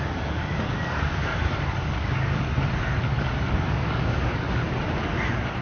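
Diesel locomotive engine running with a steady low rumble as the train approaches slowly, mixed with street traffic noise.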